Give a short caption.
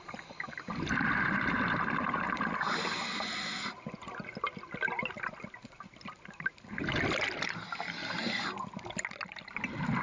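Muffled underwater rushing and gurgling water noise on a diver's camera, swelling and fading as the diver moves.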